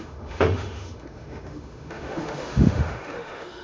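Handling and movement noises: a short knock about half a second in, then scuffing and a dull low thump near three seconds.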